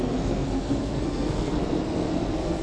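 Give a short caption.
MTR Tseung Kwan O line electric train pulling out of the station and accelerating.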